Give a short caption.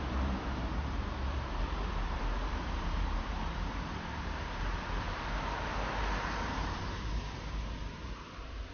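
Street traffic: cars driving by, with a low engine rumble and tyre hiss.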